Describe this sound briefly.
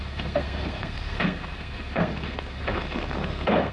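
Heavy footsteps climbing wooden stairs.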